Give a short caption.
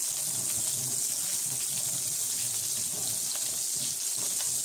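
A tablespoon of butter melting and sizzling in about a teaspoon of hot oil in a frying pan, stirred with a wooden spoon.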